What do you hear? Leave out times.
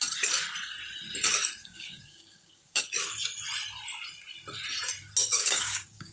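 Metal ladle stirring chunks of jackfruit curry in a metal karahi, scraping and knocking against the pan over the sizzle of the frying masala.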